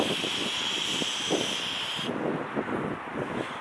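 Box-mod vape being fired during a draw: a steady hiss with crackling from the coil, cutting off suddenly a little over two seconds in. Road traffic can be heard faintly behind it.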